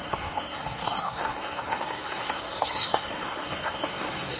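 A Ram ProMaster camper van in motion: a steady low rumble with scattered clicks and short high squeals about three seconds in and again near the end.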